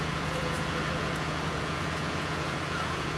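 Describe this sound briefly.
Engine running steadily with a strong low hum, as from the power unit or fire engine that drives hydraulic rescue tools during a car extrication.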